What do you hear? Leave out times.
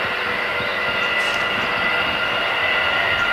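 Natural gas compressor station: a loud, steady roar of rushing noise with several steady whining tones held through it.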